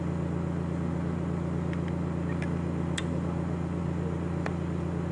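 Steady low mechanical hum, with two short sharp clicks, the first and louder about three seconds in, the second about four and a half seconds in.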